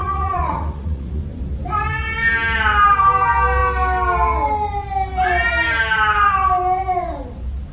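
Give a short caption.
Domestic cat howling.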